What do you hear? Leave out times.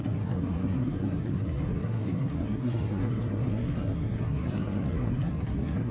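Steady road and engine noise heard inside the cabin of a car driving at speed, a constant low rumble.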